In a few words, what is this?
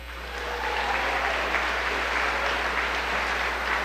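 applause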